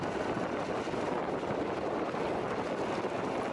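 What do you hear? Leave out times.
Car driving on a gravel road, heard from a camera mounted low on its side by the wheel: a steady rush of tyre noise on gravel mixed with wind.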